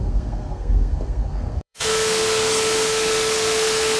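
Low road rumble inside a moving car, then, after a brief dropout about two seconds in, a loud burst of TV static hiss with a steady beep tone lasting about two and a half seconds and cutting off sharply: a static-and-test-tone transition effect laid over colour bars.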